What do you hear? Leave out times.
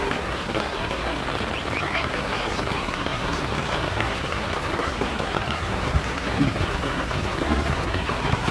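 Steady rain falling on surfaces, with a few sharp drips or knocks.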